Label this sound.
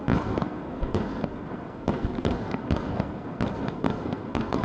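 fireworks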